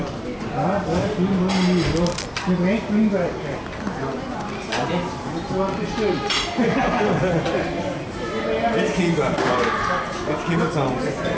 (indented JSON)
{
  "title": "Krems an der Donau, Österreich - Inn",
  "date": "2013-05-08 12:00:00",
  "description": "Lunch's served at an inn in Krems, next to the public spa; the clutter of the plates, cutlery, & the conversation of the guests make a wonderful piece in an instant",
  "latitude": "48.41",
  "longitude": "15.60",
  "altitude": "194",
  "timezone": "Europe/Vienna"
}